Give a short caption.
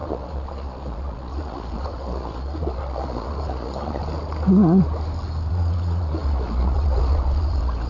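Shallow creek water running, under a steady low rumble.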